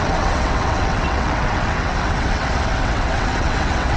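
Steady rumble of idling vehicle engines mixed with road traffic noise, with no distinct events.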